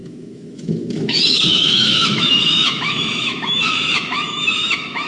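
Juvenile peregrine falcon calling loudly, beginning about a second in: one long harsh scream, then a string of shorter, arched calls.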